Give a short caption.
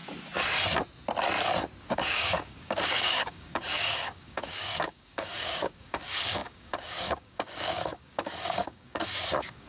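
Scattered light knocks and taps.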